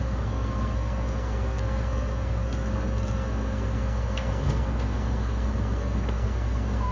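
John Deere 9770 STS combine's diesel engine running steadily as the combine creeps up to a soybean header to attach it, with a thin steady high tone over it. Near the end a short beeping alarm starts, repeating about twice a second.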